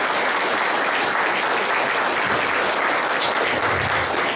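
An audience in a hall applauding, a steady dense clapping that keeps going without a break.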